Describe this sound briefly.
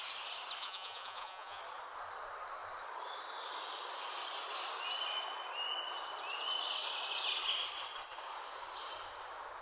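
Songbirds singing in a run of short whistled phrases and trills.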